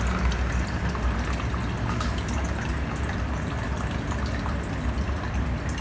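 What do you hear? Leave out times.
Water from a filter outflow pouring into a shallow turtle tub: a steady trickle and splash with many small drips.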